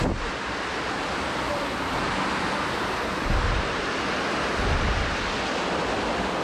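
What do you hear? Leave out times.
Steady rush of running water.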